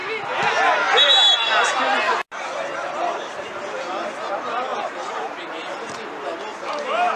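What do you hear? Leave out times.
Indistinct, overlapping voices of football players and spectators shouting and calling out during play.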